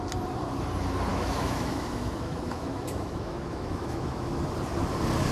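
Steady background noise of a busy street: a low rumble of traffic and bustle, with a few faint clicks, growing a little louder near the end.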